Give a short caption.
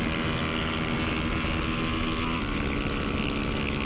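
Honda CB300F Twister single-cylinder engine with a tuned camshaft, running hard at high, steady revs at about 150 km/h, under heavy wind and road rush.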